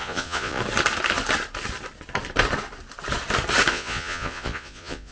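Crinkling and rustling of a Bionova instant chicory packet being handled, a dense run of small crackles and clicks that thins out near the end.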